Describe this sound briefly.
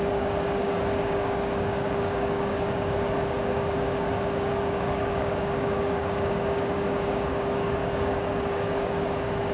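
Steady cockpit noise in a Boeing 737 Classic flight simulator on final approach: an even rush of air-like noise with a constant mid-pitched hum running through it.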